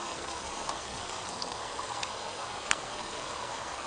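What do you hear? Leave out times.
Shallow stream running steadily, with a few sharp little splashes as a freshly dug pignut tuber is rinsed in the water by hand.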